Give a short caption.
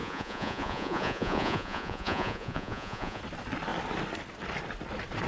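Santa Cruz Bronson mountain bike ridden down a rough woodland trail: tyres running over dirt and roots with constant rattling and clattering from chain and frame.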